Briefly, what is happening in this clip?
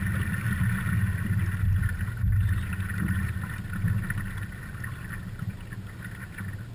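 Water lapping and splashing against the nose of a stand-up paddleboard as it glides along, over a low wind rumble on the microphone.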